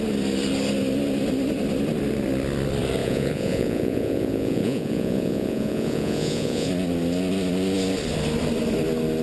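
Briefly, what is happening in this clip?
Dirt bike engine, heard close from the rider's helmet camera, revving up and down as the rider works the throttle through the gears, with quick drops in pitch where the throttle is chopped.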